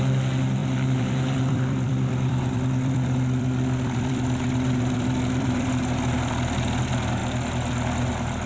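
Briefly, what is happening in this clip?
Piston engines of light single-engine propeller airplanes taxiing at low power, a steady drone.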